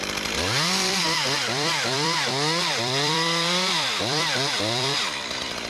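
Two-stroke top-handle chainsaw revving up about half a second in and cutting into a tree limb, its engine speed dipping and recovering again and again as the chain bites under load, then easing off about four and a half seconds in.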